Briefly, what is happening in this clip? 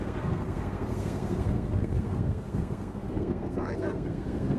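A boat's engine running steadily under way, with wind buffeting the microphone.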